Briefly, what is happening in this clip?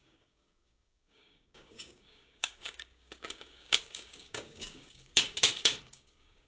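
Ares Amoeba 009 electric airsoft rifle firing, its gearbox and piston giving sharp mechanical clacks.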